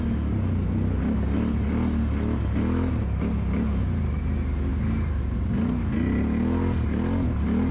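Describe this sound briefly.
ATV engine heard close up, running throughout with its pitch rising and falling again and again as the throttle is opened and closed.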